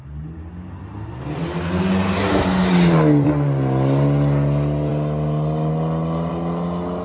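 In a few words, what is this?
car exhaust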